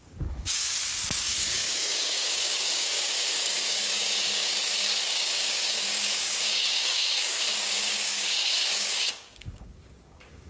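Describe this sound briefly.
Compressed-air paint spray gun spraying white paint.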